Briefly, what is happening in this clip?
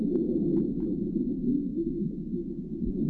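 Low, steady underwater rumble as picked up by a submerged camera.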